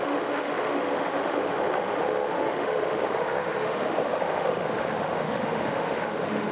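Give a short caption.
Rescue helicopter's rotor and turbine engines running loud and steady as it comes in to land.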